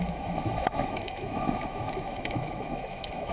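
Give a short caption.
Underwater scuba diver's regulator breathing.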